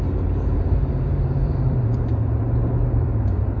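Steady low road and engine rumble inside the cabin of a moving car, with a faint hum that fades out shortly before the end.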